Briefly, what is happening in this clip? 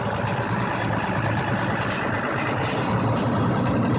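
Vehicle engine starting.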